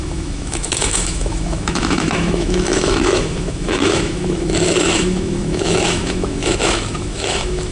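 Crispy pan-fried shredded-potato pancake crackling and crunching as fingers break and tear it apart, in a run of crisp crunches about once a second, starting about half a second in.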